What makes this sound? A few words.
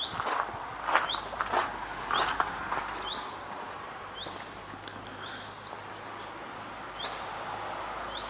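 footsteps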